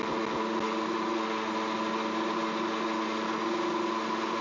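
Vidiem mixer grinder's motor running steadily at full speed, its steel jar blending sliced banana and apple with milk into a smoothie. Right at the end it is switched off and its pitch starts to fall as it winds down.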